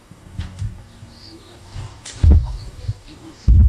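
Two dull, low thumps, the first about two and a half seconds in and the second near the end, over faint background noise.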